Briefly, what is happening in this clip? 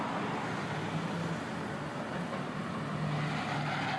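Road traffic noise.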